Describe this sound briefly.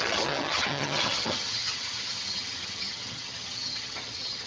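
Chopped taro leaves frying in oil in a kadai: a steady sizzle.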